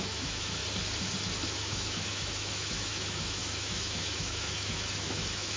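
Marinated chicken drumsticks sizzling steadily as they shallow-fry in a little oil in a pan over a medium flame.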